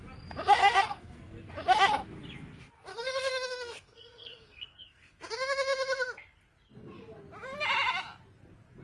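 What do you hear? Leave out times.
Two goats bleating back and forth.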